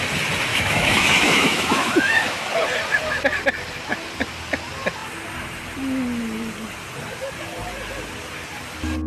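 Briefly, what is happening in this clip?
Waterpark ambience: a steady wash of running and sloshing pool water with indistinct voices in the background.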